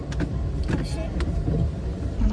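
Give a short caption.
Steady low rumble inside a car's cabin, as of a small car idling, with a few light clicks and knocks.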